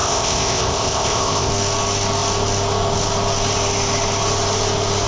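Soft-serve ice cream machine running with a steady electric hum.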